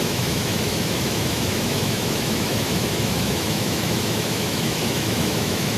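Steady rushing of a small stream's flowing water, an even noise without breaks.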